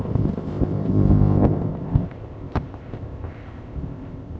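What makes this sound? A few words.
wind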